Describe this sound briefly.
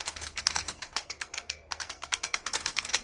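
Model F77 mechanical keyboard with buckling-spring keys being typed on: a fast, continuous stream of key clacks, broken by a few brief pauses.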